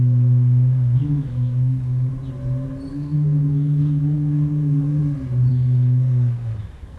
Xihu Township, Changhua County - The sound of the wind
The sound of the wind, In the hotel
Zoom H6 MS
Changhua County, Taiwan, March 2014